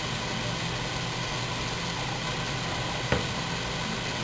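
Raw meat frying in a pan, sizzling steadily, with one brief click a little over three seconds in.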